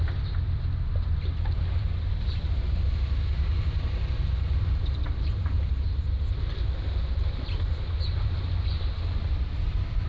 尖山村, Huxi Township - On the coast
On the coast, Sound of the waves, Traffic Sound, Birds singing, Excavators, Aircraft flying through
Penghu County, Taiwan, 21 October 2014, 09:47